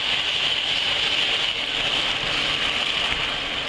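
Chopped tomatoes sizzling in hot oil in a frying pan as they are poured in from a jar and stirred with a wooden spoon: a steady sizzle that eases slightly near the end.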